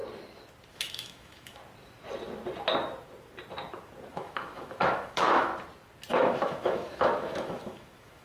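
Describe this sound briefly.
Irregular clicks, clanks and scrapes of small metal parts being handled: the drum brake shoes and their return spring worked with pliers on a wooden workbench.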